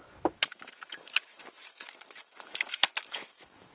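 Plastic air box being pulled off the top of a VW Polo 1.2 engine: a run of irregular sharp clicks, knocks and rattles of hard plastic as it comes free of its mounts.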